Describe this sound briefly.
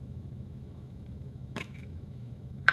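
Green slime squeezed and kneaded by hand, giving a few sharp squelching pops.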